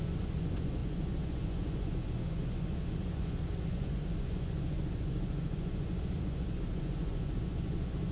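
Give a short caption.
Robinson R66 turbine helicopter running steadily, heard from inside the cabin: a dense low rotor and engine drone with a thin, steady high whine above it.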